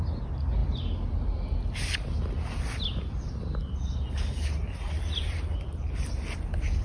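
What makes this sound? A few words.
bird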